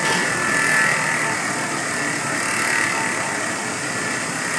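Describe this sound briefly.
Chris King rear hub freewheeling as the wheel spins, its freehub giving a steady, noisy buzz.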